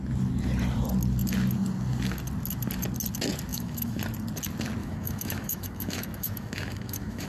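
Small metallic jingling and clicking from someone walking across asphalt, such as keys or phone handling, over a low steady hum.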